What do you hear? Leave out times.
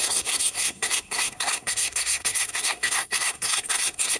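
Flat steel hand file stroked back and forth along the edge of a curved steel dao (chopper) blade to sharpen it: a steady rhythm of quick rasping strokes.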